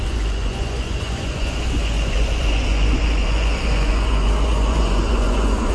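East Midlands Trains HST (Class 43 power car) diesel engine running at a station platform: a steady drone with a high whine, growing louder about one and a half seconds in.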